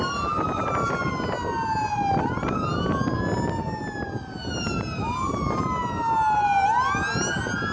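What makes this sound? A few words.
siren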